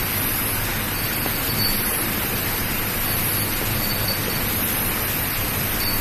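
Steady, even hiss of outdoor night ambience, with a faint high tone that comes and goes.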